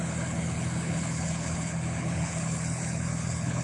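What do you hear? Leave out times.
Combine harvester's engine and threshing machinery running steadily while harvesting oats.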